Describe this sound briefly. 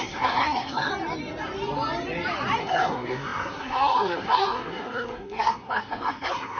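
A group of children chattering and talking over one another, their voices overlapping so that no words stand out.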